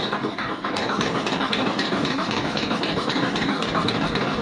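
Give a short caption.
A 5 kg power hammer pounding a red-hot iron bar in a fast, continuous run of blows as the bar is drawn out into a chisel, with the machine running underneath.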